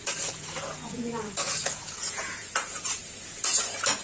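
A steel spatula scraping and knocking against an aluminium kadai as it stirs a pointed gourd and potato curry, about four strokes roughly a second apart, with the gravy sizzling faintly underneath.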